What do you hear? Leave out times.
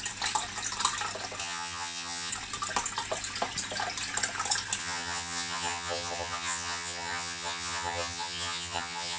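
Aquarium water circulating: a faint, continuous trickle and fizz of bubbles and moving water, dotted with tiny drip-like ticks, over a steady low hum.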